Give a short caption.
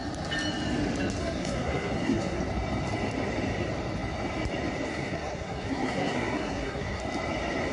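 Brightline passenger train passing close by over a street level crossing.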